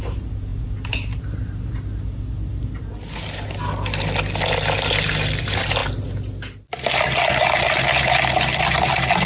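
Milk poured into a plastic mixing bowl over flour, a soft hiss about three and a half seconds in that stops abruptly. Then a spoon stirs and scrapes the wet flour batter against the bowl, louder and crackly.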